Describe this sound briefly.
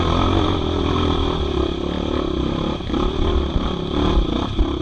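Off-road motorcycle engine running under the rider, revs rising and falling on a rough climb, with a few short knocks scattered through.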